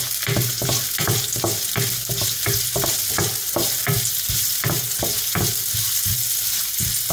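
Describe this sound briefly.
Chopped onion and garlic sizzling in hot oil in a wok.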